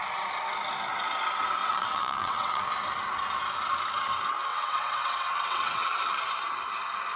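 Sound-fitted OO gauge model Class 33 diesel locomotive running along the layout. Its small speaker plays a steady diesel engine sound, mixed with light running noise from the wheels on the track.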